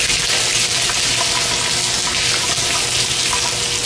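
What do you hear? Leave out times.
A stream of water splashing and spattering onto the sealed aluminium case of a fanless waterproof mini PC and the wet surface around it. It makes a steady, even hiss with no pauses.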